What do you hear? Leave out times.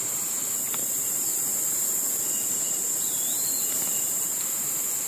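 Steady, high-pitched chorus of calling insects, unbroken throughout, with a few faint short chirps over it.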